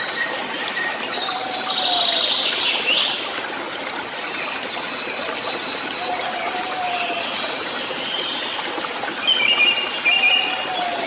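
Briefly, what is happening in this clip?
Birdsong over a steadily trickling stream.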